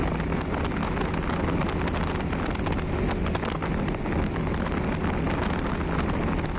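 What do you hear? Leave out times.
Steady wind rush on the microphone of a moving motorbike, with the bike's engine and road noise underneath.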